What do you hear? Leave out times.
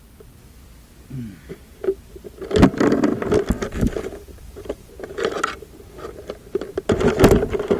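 Handling noise from the camera being picked up, moved and set down: bursts of rubbing and scraping with sharp knocks against the body.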